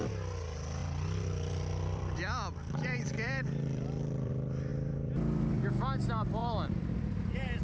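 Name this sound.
UTV engine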